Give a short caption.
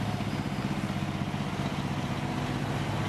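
Diesel engine of a heavy-haulage tractor unit running steadily at low revs as it slowly manoeuvres a low-loader trailer.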